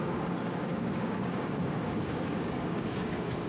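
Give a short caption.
Long train of passenger cars rolling steadily past at a street grade crossing, the wheels clicking irregularly over the rail joints.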